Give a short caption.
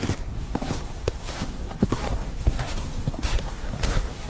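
Footsteps crunching in snow, an irregular run of short steps as someone walks along.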